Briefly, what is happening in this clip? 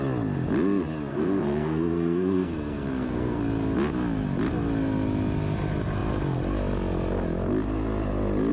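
2024 Yamaha YZ450F's single-cylinder four-stroke engine under hard riding on a dirt track.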